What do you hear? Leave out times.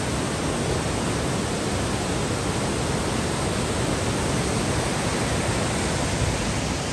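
Mountain waterfall and the cascading stream below it: a steady, even rush of falling and tumbling water.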